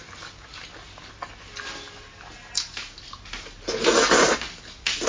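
Two loud wet slurps about a second apart near the end, a mouth sucking spicy sauce off food while eating.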